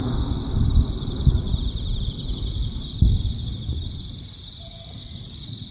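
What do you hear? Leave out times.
Insects trilling steadily at a high pitch.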